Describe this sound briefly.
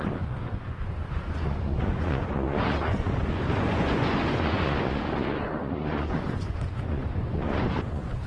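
Wind rushing over a helmet-mounted action camera's microphone as a mountain bike descends a dirt forest trail at speed, mixed with tyre and bike noise. It dips briefly a few times.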